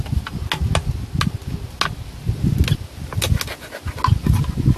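Plastic bottles being handled: scattered sharp clicks and crinkles as a cut bottle piece is fitted into the mouth of a plastic jug to make a funnel trap.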